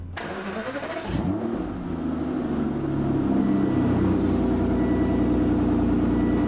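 Aston Martin engine being started: after a short low hum the starter cranks for about a second, the engine catches about one and a half seconds in with a brief rev, then settles into a steady idle.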